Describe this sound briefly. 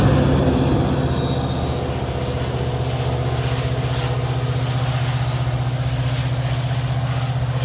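EMD SD70ACE diesel locomotive rolling close past at the rear of a freight train.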